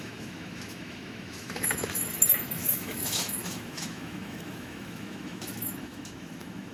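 Kittens playing on a concrete floor: a burst of clattering and rattling about one and a half to three and a half seconds in, as things are knocked about, over a steady low background hum.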